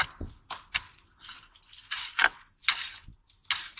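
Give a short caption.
Short-handled pick-mattock chopping and scraping into dry, stony soil, a dozen or so uneven strokes with small stones clinking.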